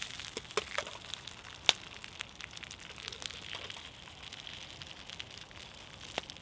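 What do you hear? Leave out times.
Wood fire crackling: a few scattered snaps.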